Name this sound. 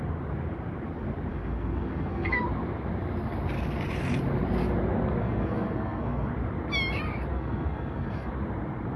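cat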